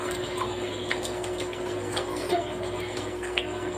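Close-up eating sounds from several people chewing crispy fried chicken: scattered small wet clicks and smacks of mouths and lips, over a steady hum.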